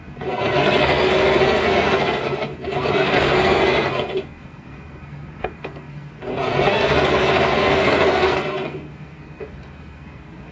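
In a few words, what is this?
sewing machine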